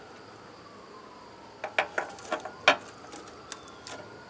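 A handful of sharp metallic clicks and clinks, bunched about two to three seconds in with one more a second later, as a socket wrench and the carburetor intake are worked loose from an old Craftsman push-mower engine. A distant siren wails faintly behind.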